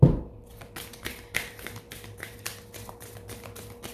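A single low thump, then a quick, irregular run of light taps, several a second.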